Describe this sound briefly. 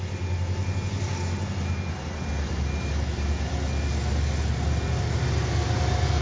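Two C-class diesel-electric locomotives hauling a container freight train.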